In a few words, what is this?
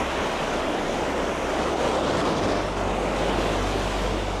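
waves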